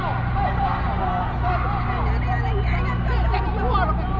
Zhongshan N. Rd., Taipei City - Shame democracy
government dispatched police to deal with students, Protest, University students gathered to protest the government, Occupied Executive Yuan
Riot police in violent protests expelled students, All people with a strong jet of water rushed, Riot police used tear gas to attack people and students
Binaural recordings